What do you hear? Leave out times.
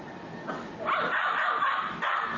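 Cavalier King Charles Spaniel yelping and whimpering in short high cries while it scratches frantically at its neck.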